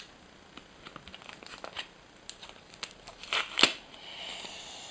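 Paper sticker packet being handled and torn open: scattered crinkles and clicks, a sharp loud tear a little under four seconds in, then a steady rustle.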